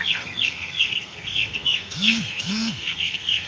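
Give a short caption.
A brood of ducklings peeping constantly.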